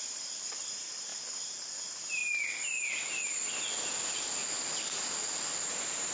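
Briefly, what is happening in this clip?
Tropical rainforest ambience: a steady high insect chorus.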